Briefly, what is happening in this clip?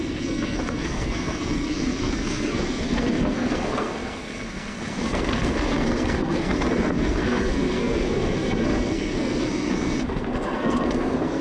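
Mountain bike riding fast down a dirt singletrack.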